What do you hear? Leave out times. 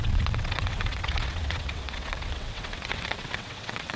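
Steady rain falling, with many single drops ticking on a nearby surface.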